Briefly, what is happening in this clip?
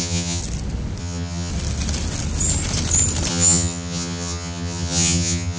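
Cats crunching dry kibble, with crinkles of a plastic bag.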